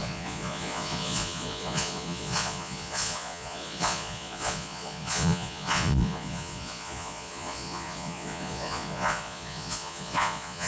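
A digging tool striking into soil and leaf litter: about ten sharp strikes, roughly one every half second or so in the first half, then a pause and two more later on.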